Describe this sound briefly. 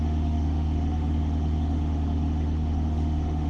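Single-engine light aircraft's piston engine and propeller running steadily in flight, a constant loud drone heard from inside the cockpit.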